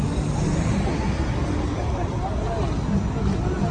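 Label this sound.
street traffic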